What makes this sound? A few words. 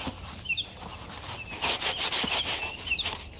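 sink handling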